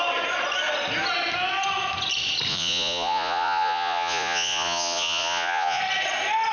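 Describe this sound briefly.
Basketball bouncing on a hardwood gym floor as players dribble it during play, with players' voices calling out.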